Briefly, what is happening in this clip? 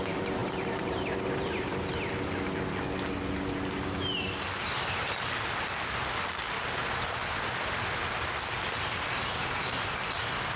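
Outdoor background noise.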